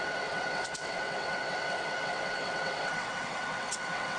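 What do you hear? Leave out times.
Diesel-electric locomotives idling: a steady engine drone with a constant high tone over it and a few sharp clicks.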